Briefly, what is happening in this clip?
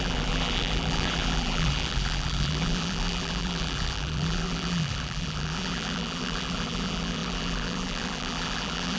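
Personal watercraft (jet ski) engine running at speed, its revs dropping and climbing back several times, over the rush of water and spray against the hull.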